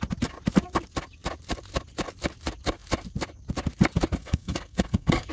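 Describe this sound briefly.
A kitchen knife slicing spring onions on a wooden cutting board.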